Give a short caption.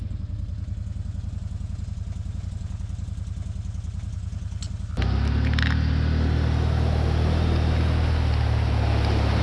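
CFMOTO side-by-side's engine running low and steady.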